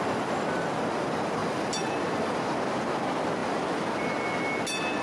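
A Hong Kong Light Rail Phase 1 car starting off from a stop: a steady rushing noise, with two sharp metallic clinks about two and five seconds in and a brief high squeal just before the second.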